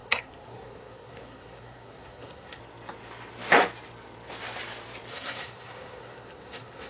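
Workbench handling: a small click, then about three seconds later a louder hard knock as the plastic cup of lamp oil and its dropper are set down. This is followed by a paper towel rubbing over the brass fuel base of a toy steam engine.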